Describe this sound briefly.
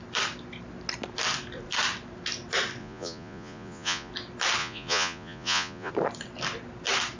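Close-miked chewing of sweet granadilla pulp.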